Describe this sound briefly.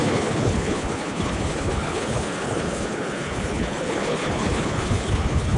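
Small sea waves washing and breaking over shoreline rocks, with wind buffeting the microphone.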